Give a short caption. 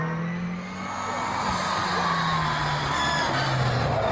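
Competition cars' engines revving hard up a hill climb, the pitch climbing and dropping again and again as the drivers shift gear and brake for the bends. Several cars pass one after another.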